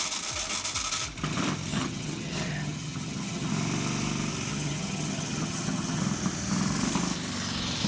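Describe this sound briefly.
Vintage Morgan three-wheeler's exposed front-mounted V-twin engine running loud and being revved.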